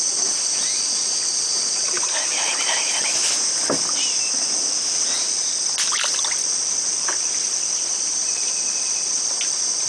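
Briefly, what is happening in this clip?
Steady, high-pitched chorus of insects buzzing without a break.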